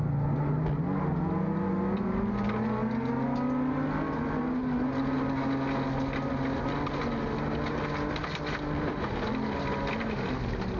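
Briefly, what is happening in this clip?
Folk-race car's engine heard from inside its stripped cabin, revving hard and dropping repeatedly through gear changes and corners on a dirt track.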